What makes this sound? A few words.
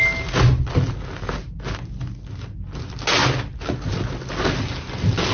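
plastic bag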